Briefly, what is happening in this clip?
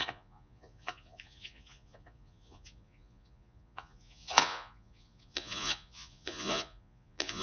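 Scattered handling knocks and clicks.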